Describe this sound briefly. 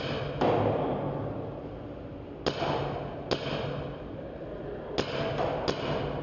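Paintball markers firing in an underground rock cave.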